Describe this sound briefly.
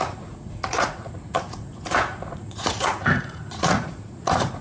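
Cleaver chopping a bunch of French beans crosswise on a plastic cutting board.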